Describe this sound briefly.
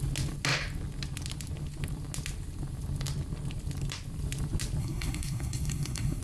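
Campfire crackling and popping, with a low rumble underneath and a few sharp loud pops.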